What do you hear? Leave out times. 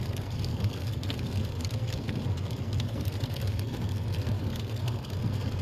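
Steady cabin noise of a car driving in rain: a low road and engine rumble with the hiss of tyres on a wet road and rain on the windscreen.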